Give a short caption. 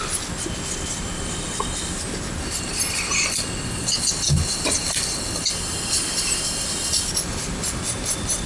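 Pencil scratching on sketchbook paper.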